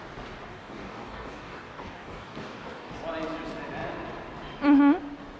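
A person's voice: faint talk around the middle, then a short, loud hummed or grunted vocal sound, rising at its end, near the end.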